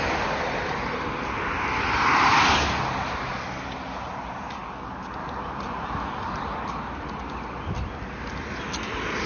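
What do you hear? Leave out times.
Road traffic on a dual carriageway: cars swish past one after another in several swells.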